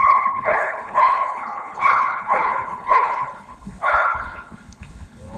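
A run of about eight short, pitched animal calls, about half a second apart, stopping about four and a half seconds in.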